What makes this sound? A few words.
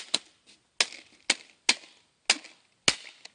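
paintball gun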